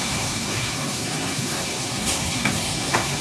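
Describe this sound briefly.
Quilt coiling machine running.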